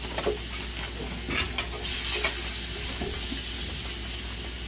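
Thin-sliced marinated beef sizzling steadily on a tabletop electric grill, with a few light clicks and scrapes of a utensil on the grill plate. The sizzle flares up for about half a second around two seconds in.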